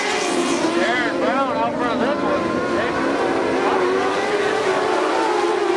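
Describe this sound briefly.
A pack of dwarf race cars running their motorcycle engines hard around a dirt oval. Several engines are heard at once, their pitch rising and falling over and over as the cars lift for the turns and accelerate down the straights.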